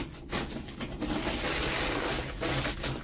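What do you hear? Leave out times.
Thin tissue paper rustling and crinkling as hands dig through it inside a cardboard sneaker box.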